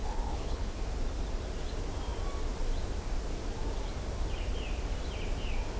Sasino summer house - morning porch ambience
calm, sunny morning porch ambience in the summer house. (roland r-07)
pomorskie, RP, 11 June 2019